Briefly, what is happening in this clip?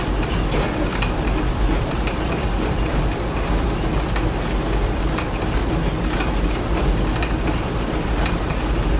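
Factory machinery for grinding and processing rice husk, running steadily: a dense low rumble and hiss with faint scattered clicks.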